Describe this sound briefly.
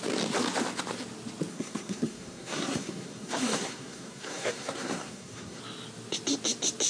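Pet prairie dog's claws scrabbling and scratching on a rug as it tussles with a person's hand, coming in repeated bursts of quick scratchy strokes.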